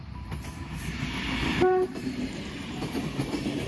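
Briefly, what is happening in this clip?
Two-car SKPL railcar train passing close by.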